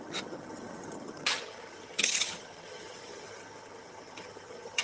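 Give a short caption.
Scattered metal clicks and taps of hand tools, bolts and parts as reed blocks and rubber intake manifolds are bolted to a two-stroke motorcycle cylinder.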